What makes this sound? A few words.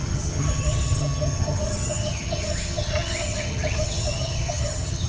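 birds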